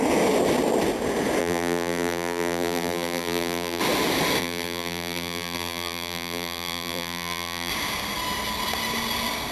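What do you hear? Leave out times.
An electric-locomotive-hauled passenger train passes close by, its wheels clattering over the rail joints as the coaches roll past.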